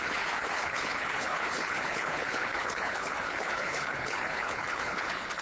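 A banquet-hall audience applauding steadily, sustained clapping from many people at the end of an acceptance speech.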